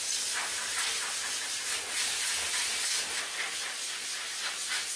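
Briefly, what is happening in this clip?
High-velocity dog dryer blowing air through a hose nozzle into a dog's thick coat: a steady rushing hiss that keeps surging and easing as the nozzle works through the fur.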